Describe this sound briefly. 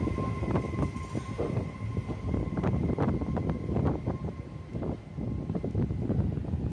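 Kobe City Subway 6000-series train running into the station, its wheels clicking and knocking over the rail joints.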